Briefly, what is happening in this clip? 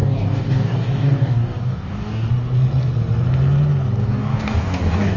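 Wreck-race car engines running hard on a dirt track.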